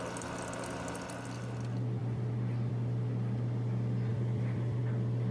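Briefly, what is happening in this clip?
Single-serve coffee maker dispensing coffee into a mug: a stream of liquid splashing into the cup over a steady machine hum.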